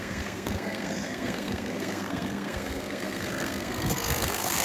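A steady mechanical whirring hum with a faint low tone running through it. About four seconds in comes a brief rustle of the phone being moved.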